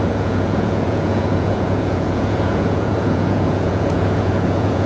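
Steady low rumbling hum with a noisy wash over it, unchanging throughout.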